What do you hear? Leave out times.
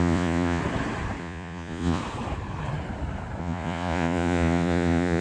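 Surf washing on the shore with wind buffeting the microphone, the noise swelling and easing.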